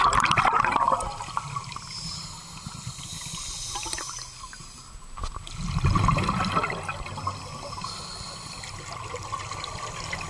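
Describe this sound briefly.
Scuba regulator exhaust heard underwater.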